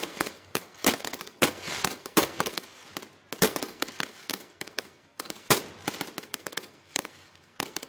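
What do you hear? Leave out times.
Fireworks display.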